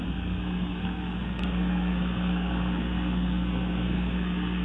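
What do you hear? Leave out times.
Steady low hum over an even background rush, like a distant engine running, with no clear calls or knocks standing out.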